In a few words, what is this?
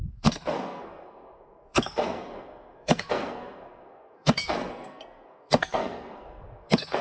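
pistol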